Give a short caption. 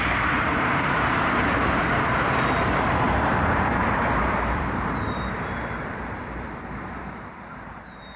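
A vehicle driving past on the bridge.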